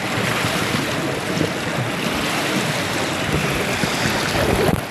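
Pool water splashing and churning in an indoor swimming-pool hall, just after a jump from the diving board, with one short sharp slap near the end.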